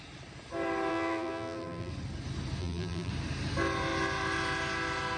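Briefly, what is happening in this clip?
BNSF diesel locomotives' multi-chime air horn sounding the grade-crossing signal: long, long, short, long blasts.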